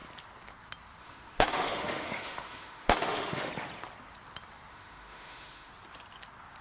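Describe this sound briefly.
Blackboxx Vaporizer firecrackers (Böller) going off one at a time.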